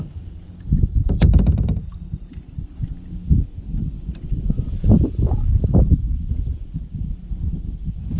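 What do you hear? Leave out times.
Kayak being paddled.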